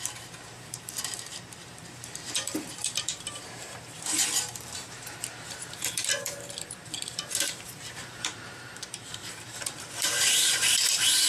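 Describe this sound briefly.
Tennis string being pulled through a racket's grommets in three longer zipping pulls.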